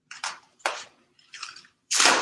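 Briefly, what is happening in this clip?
Large sheet of brown masking paper being pulled off a painting and gathered up: a series of short paper rustles and crackles.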